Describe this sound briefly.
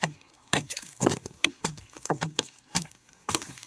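Axe blows chopping into a moist log as it is hollowed out into a dugout canoe.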